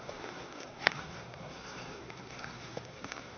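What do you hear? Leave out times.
Footsteps of a person and a dog walking on a forest path covered in dry leaf litter and twigs: irregular crackles and snaps, with a faint steady low hum underneath.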